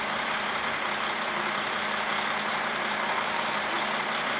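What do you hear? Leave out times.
KiHa 40 diesel railcar's underfloor engine idling steadily while the car stands still, with an even hum and no change in speed.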